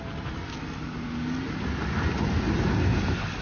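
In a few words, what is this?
jeep engine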